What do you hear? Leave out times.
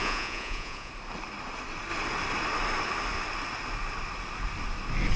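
Surf washing over rocks and wind on the microphone.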